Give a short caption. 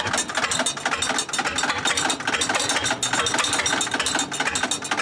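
Gasoline engine of an old Lincoln arc welder running loud, with a dense, rapid clattering knock.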